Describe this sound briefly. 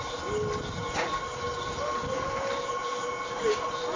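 Miniature live-steam locomotive standing, with a steady hiss of steam and a steady high-pitched whine, and voices in the background.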